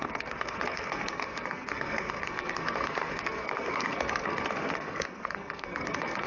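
Audience applauding: a dense run of scattered handclaps that eases off a little about five seconds in.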